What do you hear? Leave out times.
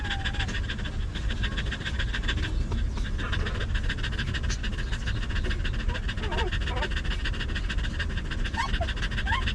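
Mother dog panting steadily over a low background rumble.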